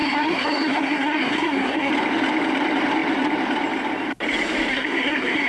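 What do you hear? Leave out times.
Diesel locomotive engine idling steadily.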